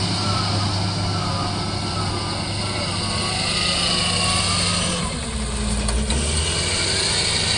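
Wheel loader's diesel engine running steadily as the machine drives and lifts a loaded bucket, with a faint wavering whine above the engine note. The engine sound deepens briefly about five seconds in.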